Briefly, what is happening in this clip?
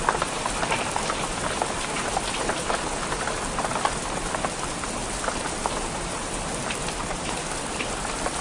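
Steady rain on window glass: an even hiss with many small sharp ticks of drops striking.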